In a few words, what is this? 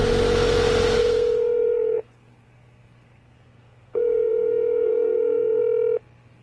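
car engine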